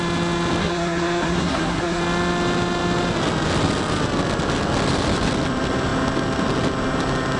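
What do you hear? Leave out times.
Ranger FPV model airplane's electric motor and propeller heard from the onboard camera.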